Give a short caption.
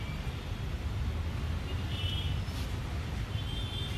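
Steady low rumble of outdoor street traffic, with a few sharp clicks and light rustling as nylon webbing is handled against a steel bed frame.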